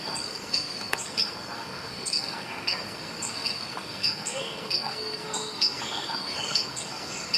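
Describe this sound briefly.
Birds chirping and calling over a steady high insect drone.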